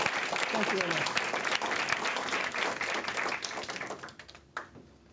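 Audience applauding, a dense patter of many hands clapping that fades out about four and a half seconds in.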